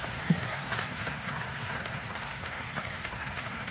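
Congregation applauding: many hands clapping in a dense, steady patter, with a single low thump about half a second in.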